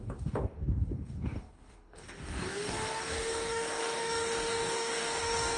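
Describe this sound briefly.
A few knocks.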